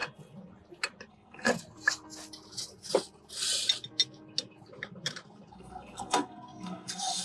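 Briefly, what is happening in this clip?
Scattered metallic clinks and knocks as a geared lug-nut torque multiplier and its socket are fitted onto a truck wheel nut and its wrench handle is put on.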